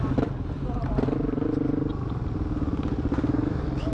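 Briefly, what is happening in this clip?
The single-cylinder four-stroke engine of a 2016 Suzuki DRZ400SM motorcycle runs steadily under light throttle at low speed.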